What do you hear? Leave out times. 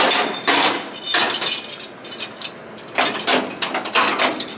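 Hard objects being handled and moved: an irregular run of clanks, knocks and scrapes, some with a faint metallic ring.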